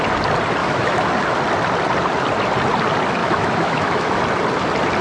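Flooded creek water rushing steadily over and around rocks at a small rapid.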